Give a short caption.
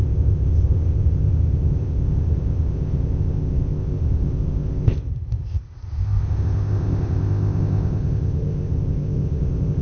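MTR East Rail line R-Train electric multiple unit running along the line: a steady low rumble of wheels on rail and running gear.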